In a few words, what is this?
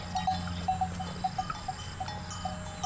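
animal bell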